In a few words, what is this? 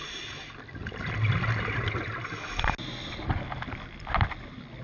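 scuba bubbles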